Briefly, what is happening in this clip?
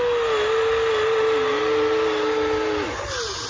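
Electric gear motors of a Huina RC excavator whining as the boom, arm and bucket move, the pitch sliding up and down as each motion starts and stops.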